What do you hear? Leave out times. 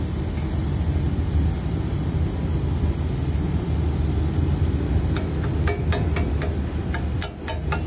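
Metal spatulas scraping and clacking on a large flat iron griddle as chow mein noodles and vegetables are tossed and stirred, over a steady rumble of street traffic.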